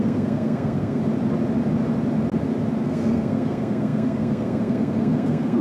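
Steady low machine hum of a room's fan or ventilation noise, unchanging throughout, with a faint brief hiss about three seconds in.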